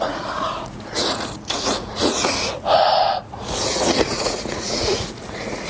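Close-miked eating: a man chewing and smacking on tender boiled chicken leg meat, with breaths through the nose between mouthfuls.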